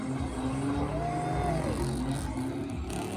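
Drift cars' engines held at high revs over tyre noise as they slide sideways, one engine letting off about one and a half seconds in.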